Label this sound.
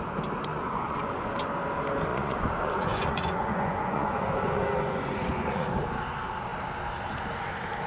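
engine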